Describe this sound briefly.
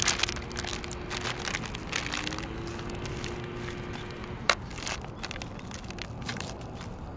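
Wood being split and broken by hand: sharp cracks and knocks in irregular clusters, with a patch of crackling in between.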